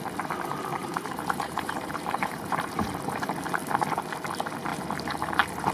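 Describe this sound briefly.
Vegetable stew bubbling at a rolling boil in a cast-iron pot, a steady dense crackle of popping bubbles.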